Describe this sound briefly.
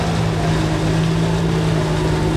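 Vaporetto water bus's diesel engine running steadily at cruising speed, over the rush of water along the hull.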